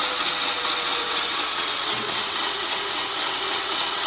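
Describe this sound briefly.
Cordless drill driving a small screw into the aluminium insert jammed inside a broken fishing rod section.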